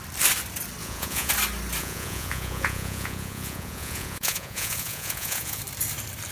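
Busy street food stall ambience: a murmur of voices and road traffic, with a few sharp clatters and knocks.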